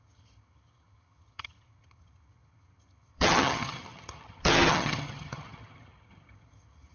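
Two Hua Liang Super Böller 3 flash-powder firecrackers exploding a little over a second apart, each a sharp, very loud bang with a long echoing tail.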